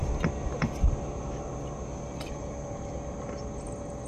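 Several light clicks and a dull knock in the first second as fishing gear is handled in a small boat, then a faint steady background hum.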